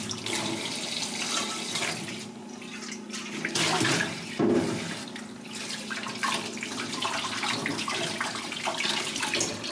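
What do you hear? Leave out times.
Tap water running steadily into a metal pan in a stainless steel sink as blanched john dory bones are rinsed.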